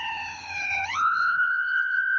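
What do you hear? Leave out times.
Fire engine's siren wailing as the truck approaches and passes.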